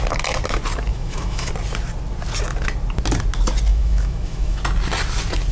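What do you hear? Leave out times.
A sheet of stickers and paper being handled: a scattering of short, crisp rustles and crinkles at uneven intervals, over a steady low hum.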